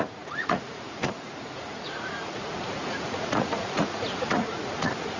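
Footsteps knocking on the wooden planks of a suspension bridge, a few irregular sharp knocks, over the steady rush of river water below that grows slowly louder.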